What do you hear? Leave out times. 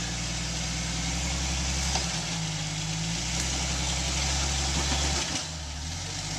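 Jeep Cherokee XJ engine crawling over a boulder at low speed under load.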